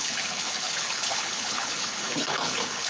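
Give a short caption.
Water trickling steadily, with scattered small knocks.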